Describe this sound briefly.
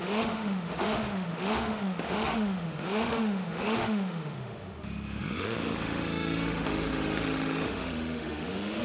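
Performance-car engines revving in a tunnel, several clips in a row. First a Mercedes-AMG's engine accelerates, its pitch rising and falling.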